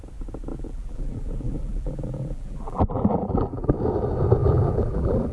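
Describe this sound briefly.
Muffled underwater rumble with scattered small knocks, picked up by a camera submerged in a pond.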